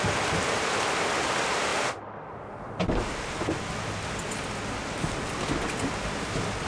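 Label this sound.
car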